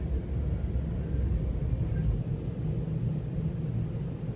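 High-pressure water jets of a touchless car wash spraying the car, heard from inside the cabin as a steady noise heavy at the low end.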